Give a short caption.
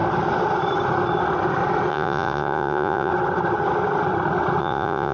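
Steady traffic noise from queued vehicles creeping toward a junction: engines running and idling, heard from inside a vehicle in the queue.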